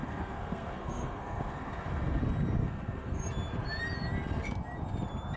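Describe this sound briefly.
Wind buffeting the microphone, a steady low rumble over open country.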